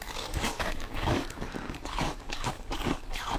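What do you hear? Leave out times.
Snowflake-shaped slab of porous foam ice being bitten and chewed.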